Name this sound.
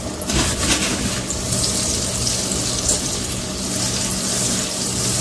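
frying butter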